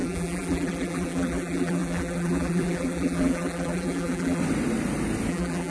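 Heavy diesel engines of a Tata tipper truck and a backhoe loader running together at a steady, even pitch, under load while the backhoe pulls the truck, which is stuck in mud, on a rope.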